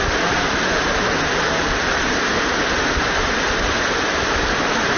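Narrow waterfall pouring into a rocky plunge pool: a steady, unbroken rush of falling water.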